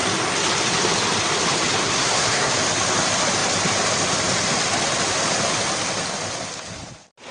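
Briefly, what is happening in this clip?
Small rocky stream rushing and splashing as it pours in little cascades between boulders, a steady rush of water.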